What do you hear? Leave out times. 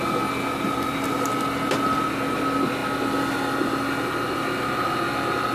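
Canon Pixma TS3450's flatbed scanner at work: a steady motor whine made of several held tones as the scan head travels under the glass.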